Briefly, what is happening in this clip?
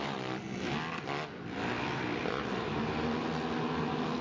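Several racing quads (ATVs) running hard around a dirt oval together, their engines revving up and down in pitch as they go through the turns.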